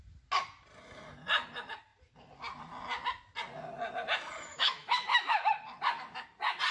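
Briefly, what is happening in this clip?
Dogs barking at a monkey, again and again, in irregular runs of sharp barks.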